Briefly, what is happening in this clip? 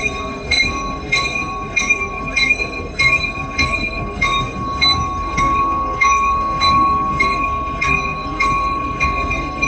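Reading & Northern 425, a 4-6-2 steam locomotive, pulling out.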